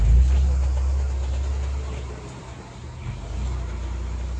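Off-road vehicle's engine running with a deep rumble while driving over rough ground. It is loudest in the first couple of seconds, eases off around the middle, then picks back up.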